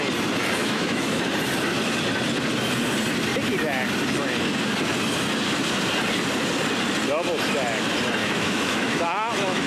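Intermodal freight train rolling past at close range, its container well cars and trailer flatcars making a loud, steady rumble with wheel clatter on the rails.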